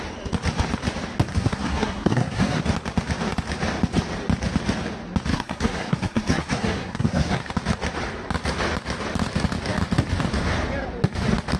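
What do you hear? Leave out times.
A vedikkettu fireworks display going off: a dense, continuous run of firecracker and aerial-shell bangs and crackling, with no pause.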